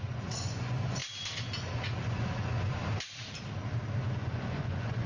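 A chisel knocking small pieces off a rod of solid opaque white colour glass: a few sharp, separate taps over a steady low hum.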